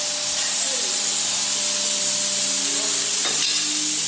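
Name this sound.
die casting machine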